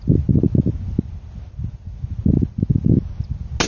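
A single gunshot, one sharp crack near the end, after faint muffled low sounds.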